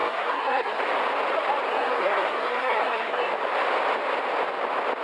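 Rockfall: a mass of rocks and debris tumbling down a mountain scree slope, a steady dense rumble with no separate distinct impacts.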